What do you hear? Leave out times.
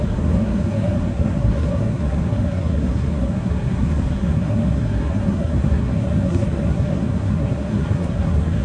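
Cabin noise of an Embraer E190 taxiing: its CF34 turbofan engines at taxi power make a steady low rumble, with a steady mid-pitched hum over it.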